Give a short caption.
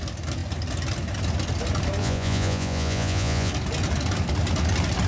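Drag-race Chevy II Nova's engine idling loudly with a low, pulsing rumble as the car creeps forward to stage.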